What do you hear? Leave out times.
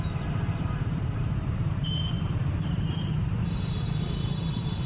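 Steady low engine-and-road rumble of riding a motorcycle through heavy traffic.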